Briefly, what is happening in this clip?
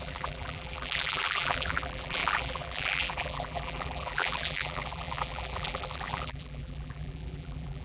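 Water trickling under hands digging in wet mud and sand.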